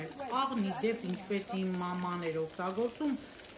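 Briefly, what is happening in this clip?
Fish fillets frying in a hot pan, a steady sizzle.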